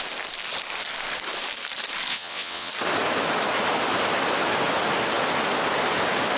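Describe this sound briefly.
Rushing mountain stream tumbling over boulders.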